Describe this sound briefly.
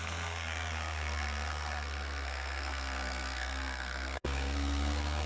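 A 1948 Farmall Cub tractor's four-cylinder flathead engine running at a steady speed as the tractor drives along.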